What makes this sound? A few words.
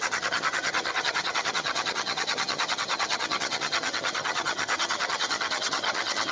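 tractor engine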